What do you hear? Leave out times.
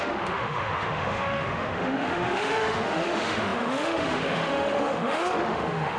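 Drift cars' engines revving hard, the pitch climbing and dropping again and again as the throttle is worked through the slides, over the continuous squeal of sliding, spinning tyres.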